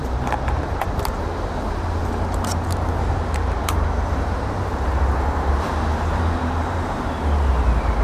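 City street traffic: cars going past, a steady hiss over a low rumble, with a few sharp clicks in the first four seconds.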